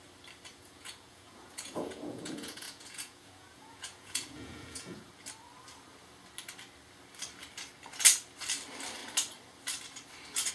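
Irregular small plastic clicks and rattles of a Transformers Deluxe Class Ratchet action figure being handled, its joints and panels clicking as it is transformed, with one sharper click past the middle.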